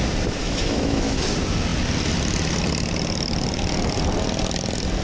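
Motorcycle engines running on the move: the thundering V-twin exhaust of Harley-Davidson touring bikes riding just ahead, heard over the rider's own motorcycle.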